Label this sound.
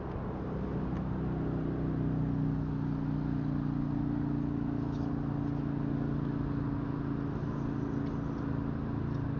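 engine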